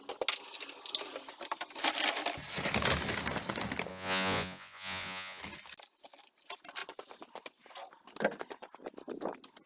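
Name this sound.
plastic bag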